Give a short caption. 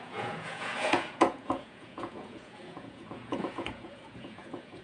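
Small irregular clicks and taps as a screwdriver works a screw on the carbon-brush holder of an Ametek vacuum motor, with light knocks of the motor's metal and plastic parts being handled.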